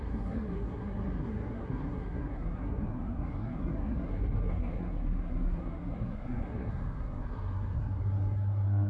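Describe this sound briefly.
Street traffic: cars passing one after another over steady road noise.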